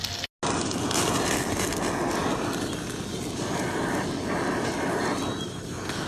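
Handheld butane kitchen torch running with a steady hiss as it sears a steak in a pan, after a brief dropout about half a second in.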